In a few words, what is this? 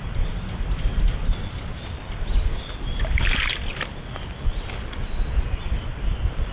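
animal call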